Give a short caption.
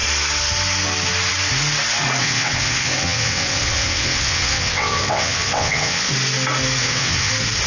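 Marinated chicken drumsticks sizzling steadily as they fry in a non-stick pan.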